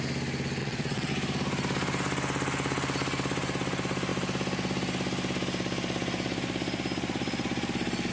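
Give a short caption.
Diesel engine of a rice milling machine running steadily at a constant speed, with a fast, even beat.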